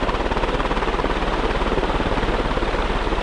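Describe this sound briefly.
Luminous Audie 1200mm smart ceiling fan running at its top speed: a steady rush of air with a fast, even flutter from the blades, slowly growing louder.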